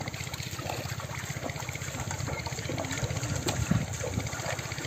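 Pond water sloshing and trickling as people wade through it, over a steady, rapid low pulsing.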